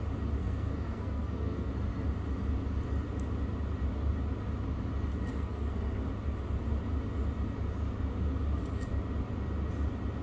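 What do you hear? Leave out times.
Steady low rumbling background noise with a few faint clicks.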